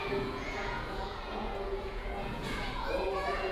Fangyuan Township, Changhua County - Primary school
In the Primary school, Binaural recordings, Zoom H6+ Soundman OKM II
Changhua County, Taiwan, 23 December, ~15:00